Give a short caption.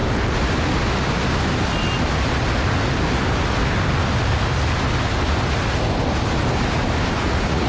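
Steady heavy wind rush on the camera microphone from a Bajaj Pulsar 125 motorcycle ridden flat out near its top speed, drowning out the engine.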